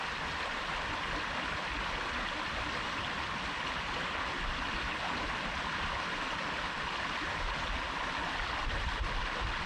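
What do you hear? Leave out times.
A stream flowing: a steady rush of water.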